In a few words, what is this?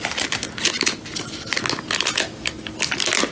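foil wrapper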